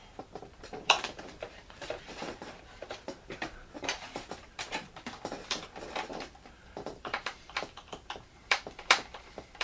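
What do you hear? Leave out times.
Irregular small clicks and creaks of a hand screwdriver tightening the screws that clamp a foam RC airplane's horizontal stabilizer to the fuselage, along with hands handling the plastic and foam tail.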